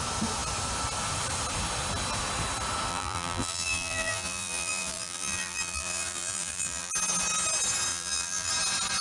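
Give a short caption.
Charles Powis steam-belt-driven circular saw bench.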